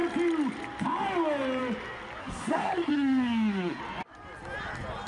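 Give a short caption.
High school football crowd voices.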